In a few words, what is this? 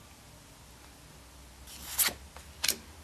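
postcards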